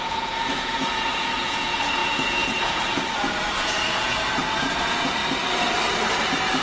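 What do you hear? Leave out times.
A Berlin S-Bahn electric multiple unit runs past, its traction motors giving a whine of several tones that rise in pitch, over wheel clatter on the rails.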